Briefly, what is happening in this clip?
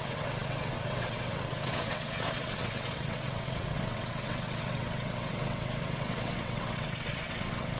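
Small engine of a Janick 1500 walk-behind wire trencher running steadily while its carbide-toothed blade cuts a trench through a gravel driveway.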